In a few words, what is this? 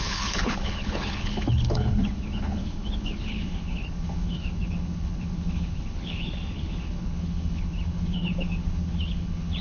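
fishing reel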